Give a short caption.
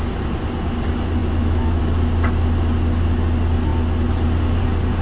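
Mitsubishi Fuso Aerostar city bus running along the road, heard from the front seats inside the cabin: a steady diesel engine note with road rumble.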